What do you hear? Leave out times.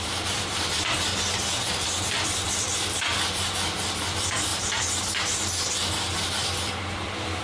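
Blade of a Victorinox Swiss Army knife stroked back and forth by hand across a sharpening stone: a continuous hissing scrape of steel on stone with light clicks.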